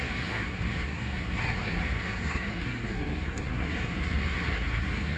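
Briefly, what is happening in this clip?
Wind and choppy water over the steady low rumble of a boat engine.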